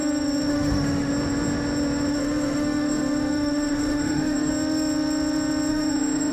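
FPV quadcopter's electric motors and 6045 bullnose propellers whining at a steady pitch, heard from the quad's own onboard camera, with a rush of wind noise about half a second in.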